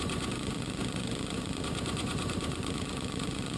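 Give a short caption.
Engine of a 60%-scale RC Piper Cub idling steadily on the ground, heard right beside the cowl with its propeller turning.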